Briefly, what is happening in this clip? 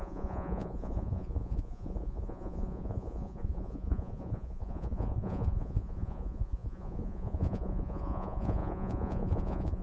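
Wind buffeting the microphone, a heavy low rumble throughout, with scattered crunches and clicks of footsteps on a gravel shore.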